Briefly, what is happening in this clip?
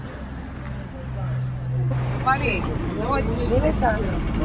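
Busy city street.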